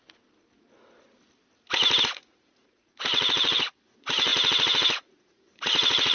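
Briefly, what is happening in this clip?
Airsoft AKS-74U electric gun firing full-auto bursts.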